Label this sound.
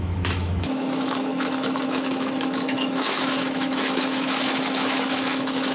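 plastic bag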